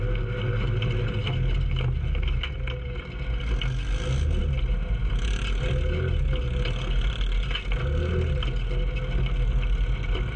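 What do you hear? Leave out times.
Trailmaster 150 go-kart's 150cc four-stroke engine running and revving up and down with the throttle as the kart drives over rough dirt.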